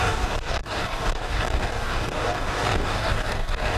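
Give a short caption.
Dewulf Field Loader 240 potato loader working beside a tractor and trailer: a steady, loud drone of diesel engines and running conveyors, with a few brief dips in level.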